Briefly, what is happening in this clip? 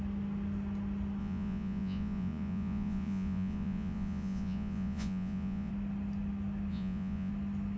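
Steady low machine hum at one constant pitch.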